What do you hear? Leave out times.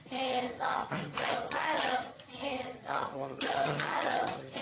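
Voices chanting a rhythmic 'low, high, low, hands up' pattern over steady hand pats: a body-percussion drum exercise, with low pats on the knees and high pats on the chest.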